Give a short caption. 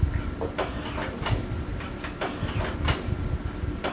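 Baby swing in motion.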